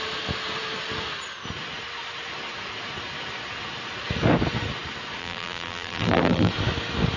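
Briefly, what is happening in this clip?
Brand-new electric angle grinder running with no disc and no load, a steady high-pitched whine.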